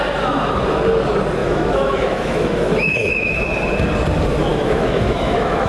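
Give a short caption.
Wrestling bout in a large echoing sports hall: spectators' voices and shouting mixed with thuds of bodies and feet on the mat.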